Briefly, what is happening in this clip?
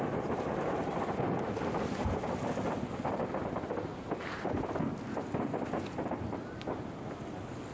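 Fireworks display: a dense, unbroken barrage of aerial shells booming and crackling, starting abruptly.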